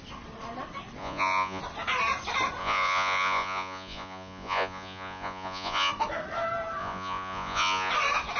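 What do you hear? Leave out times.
A flock of brown laying hens clucking in short, scattered calls.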